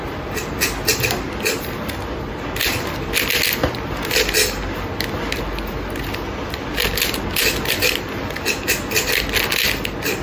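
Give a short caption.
3x3 puzzle cube being turned fast by hand: bursts of quick plastic clicks and clacks as the layers snap round, separated by short pauses.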